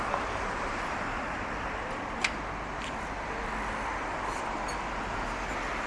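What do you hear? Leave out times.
City road traffic.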